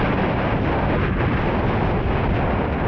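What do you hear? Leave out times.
Aprilia SR 150 scooter on the move at road speed: heavy wind buffeting on the microphone over a steady low engine and road noise.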